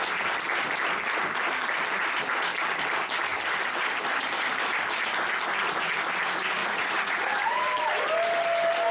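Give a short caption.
Theatre audience applauding steadily.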